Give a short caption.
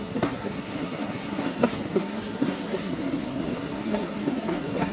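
Heritage railway train running along the track: a steady rumble with the clickety-clack of wheels over rail joints.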